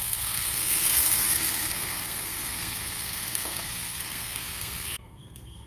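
Water poured into a hot kadai of fried raw jackfruit, potato and spice paste, hissing and sizzling. The sizzle swells about a second in, then eases, and cuts off suddenly near the end.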